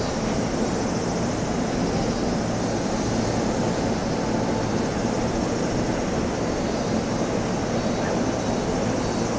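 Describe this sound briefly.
Electric commuter trains at a station platform: a steady rumble and hum, with a JR 209 series train pulling in on the near track.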